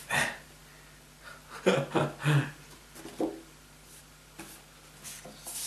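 Large stiff-card art prints handled and slid over one another by hand: a few short rustles and taps, the loudest cluster about two seconds in, and a softer sliding hiss near the end.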